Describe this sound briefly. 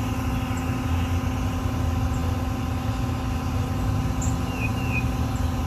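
Steady low hum made of several constant tones, with birds chirping faintly over it.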